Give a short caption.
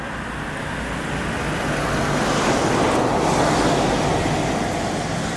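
Steady low engine rumble in the background, with a vehicle passing close by.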